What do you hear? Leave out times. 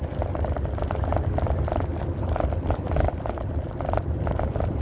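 Engine and road noise heard inside a vehicle's cab while driving at highway speed: a steady low rumble with a constant light rattle.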